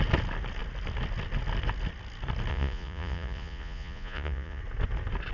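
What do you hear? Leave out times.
Wind buffeting the microphone of a camera on a moving road bike, a loud steady rumble mixed with tyre noise on the road, with a few sharp knocks from bumps.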